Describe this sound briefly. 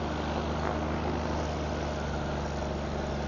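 Cessna 185 Skywagon floatplane's six-cylinder piston engine and propeller running steadily as it taxis on the water.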